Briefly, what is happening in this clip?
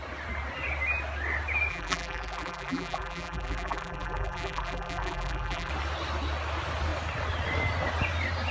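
Shallow woodland river running over stones, a steady rush of water, with birds chirping now and then.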